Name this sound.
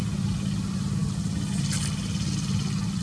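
rumble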